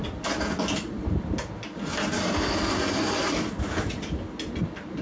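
Cardboard shipping box being handled on top of another box: rustling and scraping of cardboard with a few light knocks, including a longer scrape about two seconds in.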